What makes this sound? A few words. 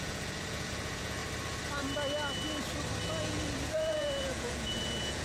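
boom lift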